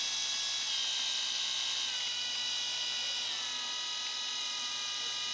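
Two DC power window motors running on a PWM H-bridge motor controller, a steady electric whir with the controllers' high PWM whine. The pitch steps down three times, about a half, one and a half and three seconds in, as the motors are slowed from full speed.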